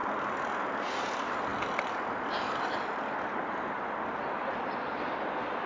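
Steady faint hiss of outdoor ambience, with a small click about two seconds in.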